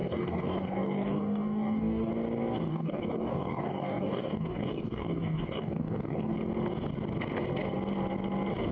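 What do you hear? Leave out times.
Subaru rally car's flat-four engine heard from inside the cabin on a hard hillclimb run, revs climbing under full acceleration and dropping back at each gear change, several times over, above steady road and drivetrain rumble.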